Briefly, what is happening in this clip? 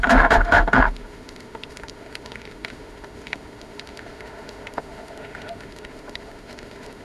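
Underwater sound picked up by a speargun-mounted camera: a steady faint crackle and hiss with a faint hum coming and going.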